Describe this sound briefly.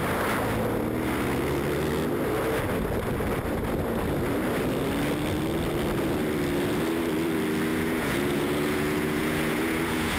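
Yamaha YZ450F's four-stroke single-cylinder engine running hard, heard loud from the rider's helmet. Its revs climb and fall again and again through the whole stretch.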